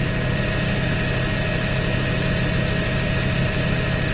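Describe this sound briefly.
Steady, unchanging drone of a helicopter's engine and rotor, heard from aboard the aircraft: a strong low hum with a few steady whining tones above it.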